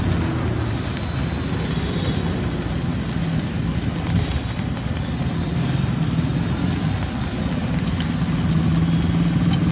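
Street traffic: motor vehicle engines running in a low steady hum that grows louder near the end, with a few faint clicks.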